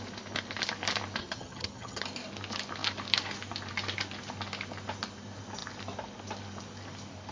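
Pot of moong dal with bottle gourd boiling: many small irregular pops and crackles of bubbles bursting at the surface, over a low steady hum.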